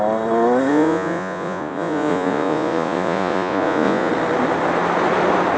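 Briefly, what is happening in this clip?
Honda CR125 two-stroke dirt bike engine pulling away.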